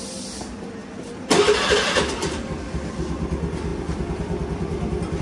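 Motor scooter engine starting about one and a half seconds in with a short loud burst, then settling into a steady idle with a quick, even pulse.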